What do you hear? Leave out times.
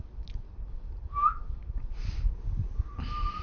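A person whistling short upward-sliding notes: three quick chirps.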